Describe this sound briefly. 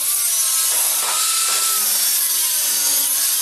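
Metalworking on a perforated steel sheet.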